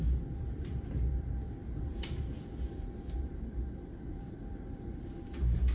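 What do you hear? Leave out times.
Low rumble of an NJ Transit Comet commuter railcar rolling slowly, heard from inside the car.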